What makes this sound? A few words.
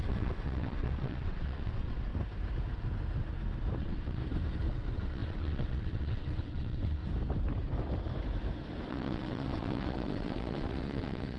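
motorcycle wind noise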